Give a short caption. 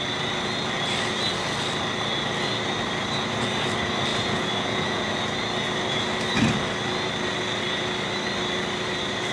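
A fire engine's pump running at a steady pitch under the hiss of a fire hose spraying water.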